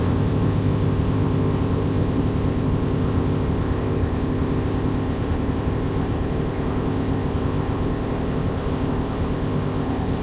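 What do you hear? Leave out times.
Single-engine propeller plane's engine and propeller running steadily, heard inside the cabin: a loud, even drone with a low hum.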